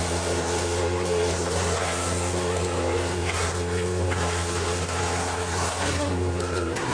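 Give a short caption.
Compact track loader's diesel engine running steadily under load, with a steady hydraulic whine, as its TerraClear rock-picker attachment digs rocks out of the soil.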